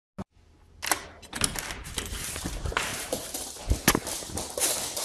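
A dog's claws and paws clattering and scrabbling on a laminate floor as it runs about, a quick irregular run of clicks and taps starting about half a second in.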